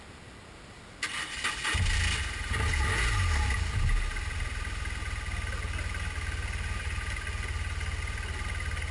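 Motorcycle engine started on its electric starter: a brief crank of under a second, then it catches, is blipped a few times and settles into a steady idle.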